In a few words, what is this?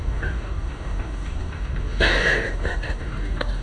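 cockatiel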